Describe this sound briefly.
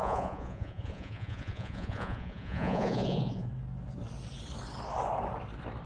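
Motorcycle engine idling steadily while stopped in traffic, with a few swells of noise from vehicles passing by.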